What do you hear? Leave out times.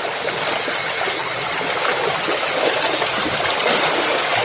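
Water washing and splashing, steady.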